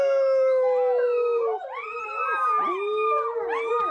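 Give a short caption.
Volga Wolfhound howling: long, steady howls held on one pitch with a brief dip between them.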